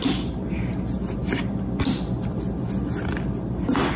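Hockey trading cards flicked one by one off the top of a hand-held stack: three brief card slaps about two seconds apart.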